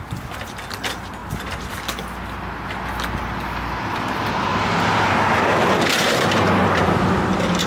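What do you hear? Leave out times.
Extension ladder knocking and rattling as it is set against a wall and climbed, a run of sharp clanks and light metallic jingles.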